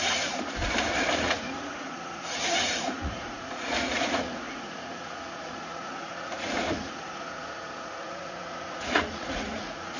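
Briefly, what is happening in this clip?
Rottne H11E forest harvester's engine running steadily while its crane and harvester head process a log.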